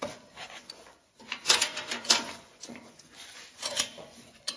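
Hydraulic quick-connect couplers being pushed onto the auxiliary hydraulic ports of a Ventrac tractor, giving a series of sharp metallic clicks and clunks as the fittings are worked on.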